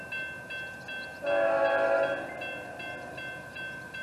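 Approaching CSX freight locomotive's air horn sounding a short blast about one and a half seconds in, between longer blasts just before and just after. In the gaps, a bell rings in quick regular strokes.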